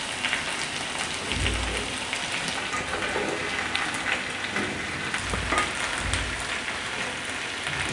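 Fried chicken pieces sizzling in a frying pan of spice paste as they are laid in with tongs. The sizzle is a steady crackling hiss.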